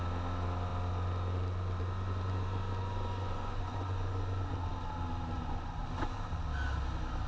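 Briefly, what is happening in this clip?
Triumph TR4 race car's four-cylinder engine running hard under acceleration, heard from inside the cockpit.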